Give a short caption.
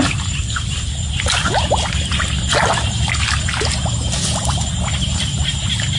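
Shallow muddy water splashing and trickling, with scattered small splashes and scrapes as a hooked metal rod is worked into the mud bank at the water's edge.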